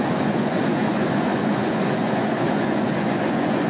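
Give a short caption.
Hot-air balloon's propane burner firing overhead.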